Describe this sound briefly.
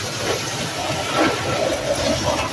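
Lionel toy trains running on three-rail tinplate track, a steady, noisy running sound of wheels and motors.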